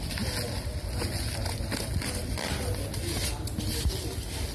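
Plastic parcel wrapping and bubble wrap being cut and torn open by hand, crinkling and crackling irregularly, with one sharp loud crack about two seconds in.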